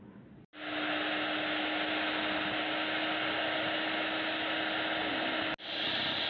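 Electric hand mixer running at a steady speed, its beaters whipping cream; it starts about half a second in, breaks off for an instant near six seconds, and carries on.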